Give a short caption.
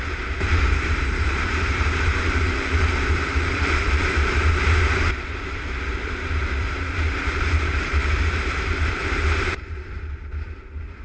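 Dual-sport motorcycle engine running under way on a dirt track, with wind rumbling on the camera microphone.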